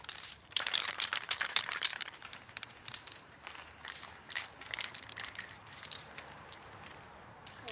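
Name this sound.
clothing rustle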